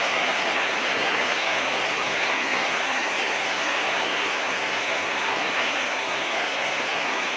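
Steady rain, an even hiss with no breaks. A short hummed "mm" sounds near the end.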